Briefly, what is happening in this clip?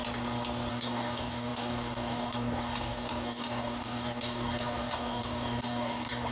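Stand mixer running steadily at low speed, its motor humming with scattered light clicks as the dough hook kneads a stiff, still-dry bread dough in the steel bowl. It is kept on the lower speed so as not to strain the mixer.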